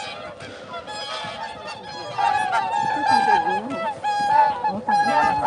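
A flock of swans honking, with many short calls overlapping. The calls grow denser and louder about halfway through.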